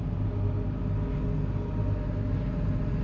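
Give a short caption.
Farm machinery running steadily, in three stretches that cut abruptly into one another. First a forage wagon's beaters and cross auger unloading chopped corn silage.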